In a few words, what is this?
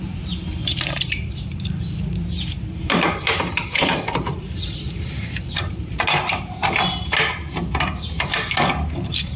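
wrench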